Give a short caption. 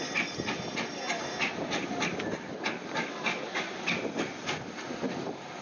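GWR Modified Hall 4-6-0 steam locomotive 7903 Foremark Hall and its coaches rolling slowly into a station.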